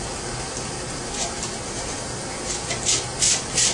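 Trigger spray bottle squirting a heat-shield gel onto a Styrofoam cup: about four quick sprays, each a short hiss, in the last second or so.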